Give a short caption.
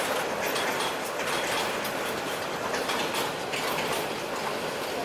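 A Bangladesh Railway GT18LA-2 diesel-electric locomotive hauling a long metre-gauge passenger train approaches and passes.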